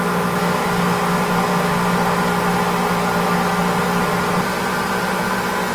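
Steady machine hum with an even hiss and several held tones, a little quieter from about four and a half seconds in.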